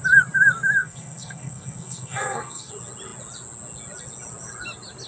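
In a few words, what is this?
birds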